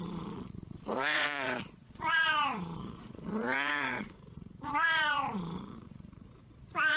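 Siamese cat meowing over and over: about six long, loud meows in a row, each rising and then falling in pitch, spaced roughly a second apart.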